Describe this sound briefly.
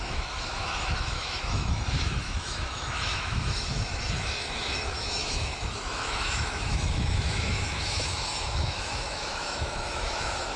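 Cessna 510 Citation Mustang's twin Pratt & Whitney PW615F turbofans running at taxi power: a steady jet rush with a faint high whine.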